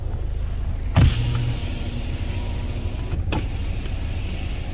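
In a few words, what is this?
power window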